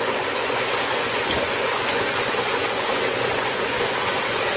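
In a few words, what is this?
stream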